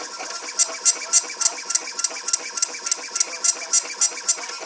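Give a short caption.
Computer-controlled engraving machine working on a fountain pen barrel clamped in its jig.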